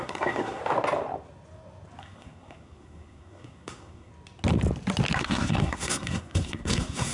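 Rustling and crackling of packaging being handled: plastic wrap and cardboard inside an unboxing carton. There is a short stretch of rustling at first, then a quiet pause, then a loud, dense run of crackles and knocks about halfway through that lasts roughly three seconds.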